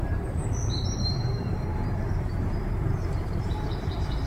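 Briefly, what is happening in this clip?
Outdoor ambience: a steady low background rumble with birds chirping briefly a couple of times.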